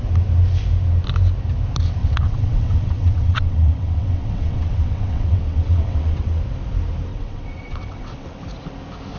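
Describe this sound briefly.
Funicular car running along its inclined track.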